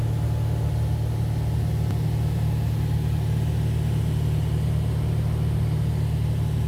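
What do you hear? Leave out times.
Single-engine piston airplane's engine and propeller running steadily in level cruise, heard from inside the cockpit as an even, unchanging drone.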